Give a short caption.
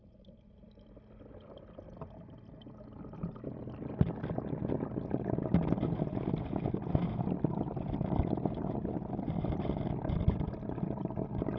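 Pond water heard underwater through a GoPro's waterproof housing on a pole.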